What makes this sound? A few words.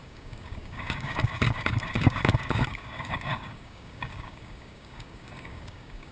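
fly reel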